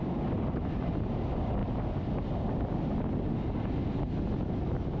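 Steady wind buffeting the microphone over the running rumble of a Medha-rake EMU local train in motion.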